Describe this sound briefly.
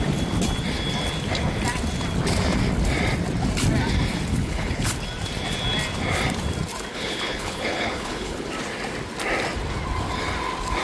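Wind rumbling on a handheld phone's microphone, with scattered light clicks and footsteps on a paved path.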